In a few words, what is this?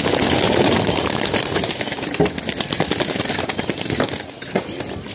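footsteps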